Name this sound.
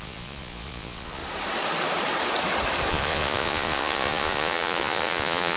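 stream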